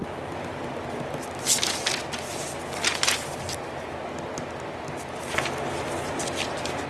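Sheets of paper rustling as they are handled on a desk, in a few short bursts over a steady low hiss.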